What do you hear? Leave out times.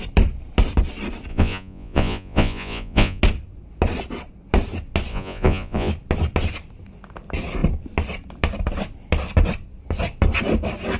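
Pen writing on paper.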